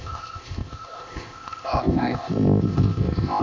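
A vehicle's reversing alarm beeps steadily at a high pitch, about twice a second. From about one and a half seconds in, a louder low rumble joins it, with a child's short high voice calls.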